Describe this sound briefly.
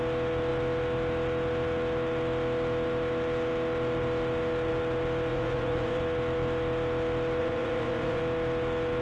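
Powered parachute's engine and propeller running in flight at a steady throttle: a loud, constant drone whose pitch holds unchanged throughout.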